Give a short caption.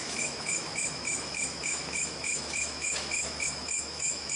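Night insects calling.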